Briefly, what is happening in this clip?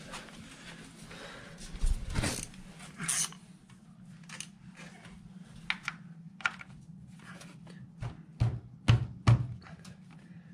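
Scattered clinks and knocks of hand tools, with a socket wrench being fitted under a motorcycle engine to undo the oil drain plug or filter. A steady low hum runs underneath.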